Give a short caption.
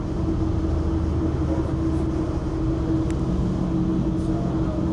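Steady running noise of a road vehicle in motion: a low rumble with a steady hum.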